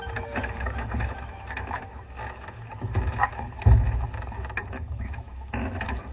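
Wind rumbling on the microphone aboard a wooden 18-foot sailing skiff, with scattered knocks and rattles from the rigging and loose sails.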